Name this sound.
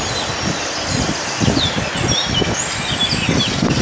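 birds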